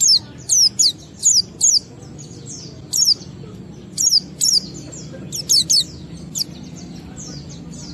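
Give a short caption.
White-eye (pleci) singing in the ngalas style: quick runs of short, sharp, high-pitched chirps in clusters, broken by brief pauses.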